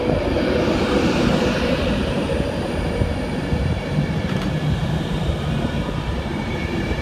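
Class 390 Pendolino electric train pulling out and rolling past close by: a steady rumble of wheels and running gear with a steady hum.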